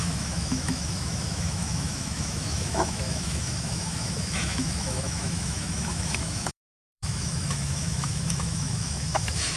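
Steady high-pitched insect chorus of crickets or cicadas, over a low background rumble; the sound cuts out completely for about half a second around six and a half seconds in.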